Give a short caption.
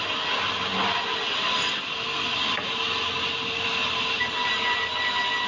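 Band sawmill blade cutting a log of salam hardwood: a loud, steady whine and hiss with no break.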